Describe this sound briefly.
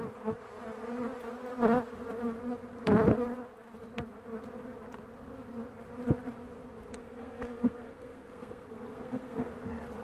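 A honeybee colony in an open hive humming steadily, with several sharp knocks of wooden hive frames being handled and set back into the box.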